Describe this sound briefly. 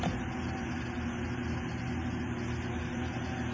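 Caterpillar excavator's diesel engine running steadily at close range.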